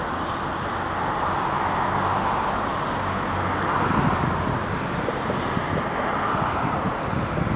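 Steady outdoor background noise that swells and fades slowly every few seconds, with a faint low hum underneath.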